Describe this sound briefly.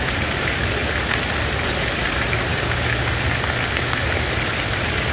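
Rain falling steadily and faintly, an even patter with scattered sharper drop ticks.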